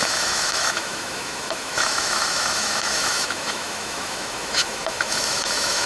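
Camera handling noise: about seven sharp clicks and small knocks, irregularly spaced, over faint room tone, as the camera is held and zoomed out.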